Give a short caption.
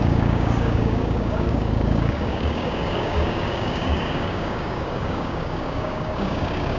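Volvo cars driving slowly past at walking pace, their engines running low with tyre noise on block paving.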